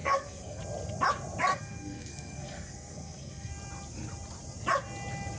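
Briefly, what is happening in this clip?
A dog barking: about fifteen short, sharp barks in quick groups of two or three.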